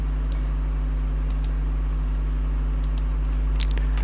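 A few faint, spaced-out computer mouse clicks over a steady low electrical hum.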